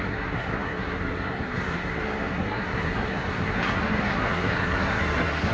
Ume. Holmsund Ferry Terminal. Ferry docking
Holmsund - Vaasa ferry docking and unloading.